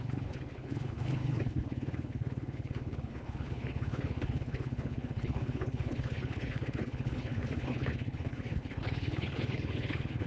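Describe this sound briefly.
Motorcycle engine of a passenger tricycle running steadily as it drives slowly along a rough dirt track, with a few sharp knocks from the rutted, stony ground.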